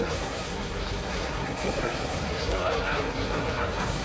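Busy street ambience: a steady rumble of background noise with a constant hum, and a voice wavering up and down about three seconds in.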